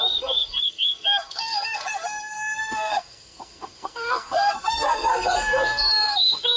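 A rooster crowing twice, each crow rising and then holding a long note. A small bird's quick, repeated high chirps come before and after the crows.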